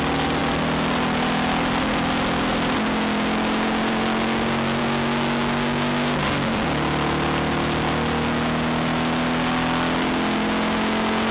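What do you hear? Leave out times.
The Alfa Romeo Arna's flat-four race engine, heard loud from inside the cabin at racing speed.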